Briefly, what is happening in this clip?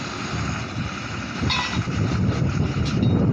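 Truck-mounted borewell drilling rig running: its engine and air compressor give a steady low-pitched din, with wind buffeting the microphone and a few short metallic clinks.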